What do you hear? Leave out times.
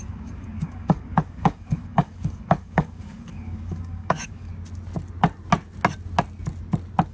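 Cleaver mincing raw pork on a round wooden chopping board.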